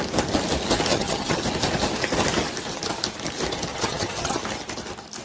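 Lay's potato chips being poured out of a plastic chip bag onto sandwich paper: a dense crackling patter of chips tumbling and bag crinkling that thins out near the end.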